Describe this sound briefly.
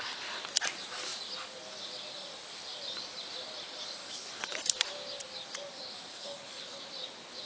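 Birds chirping steadily in the background.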